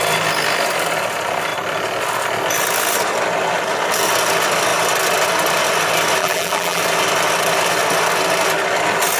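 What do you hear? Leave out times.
Benchtop drill press running, its twist bit cutting into a block of copper: a steady motor hum under the scraping of the bit in the metal.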